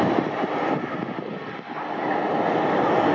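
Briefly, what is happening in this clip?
Passenger airliner's engine noise growing steadily louder as the aircraft comes closer on or near the runway.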